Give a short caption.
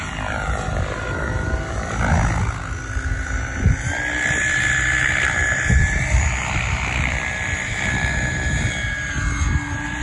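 SAB Kraken 700 electric RC helicopter flying 3D aerobatics: the whine and whoosh of its main and tail rotors rise and fall in pitch over and over as it swoops and changes load.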